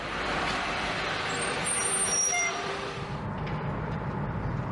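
Heavy military truck: a hissing rush with a brief high squeal about two seconds in, then the low, steady sound of its engine running.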